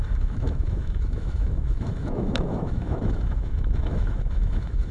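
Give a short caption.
Heavy wind buffeting on the microphone while riding over a loose gravel road, with scattered knocks and rattles from stones under the wheels.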